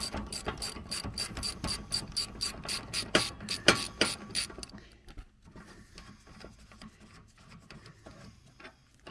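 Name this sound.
ratchet wrench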